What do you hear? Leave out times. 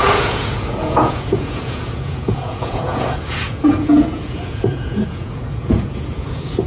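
A kitchen knife slicing thin rounds off a cucumber on a cutting board: about a dozen irregular crisp cuts and taps of the blade on the board.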